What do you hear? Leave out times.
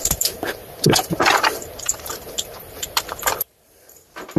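Clicks, rattles and light knocks of small metal and plastic power-tool parts being handled on a wooden table.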